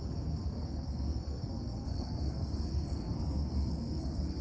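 Steady high-pitched chorus of insects, unchanging throughout, over a low rumble.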